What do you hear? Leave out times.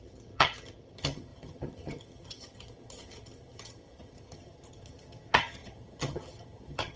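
About a dozen sharp, scattered taps and clicks of things being handled and set down on a desk, some in quick pairs, over a low steady background hum.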